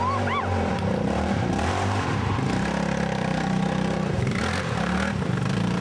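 Sport quad bike's engine running and revving up and down as it pulls through mud.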